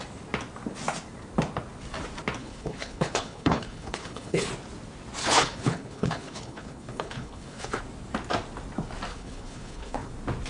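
Irregular small knocks, clicks and clatters of someone moving about a room and handling household things, with a longer, louder rush of noise about five seconds in.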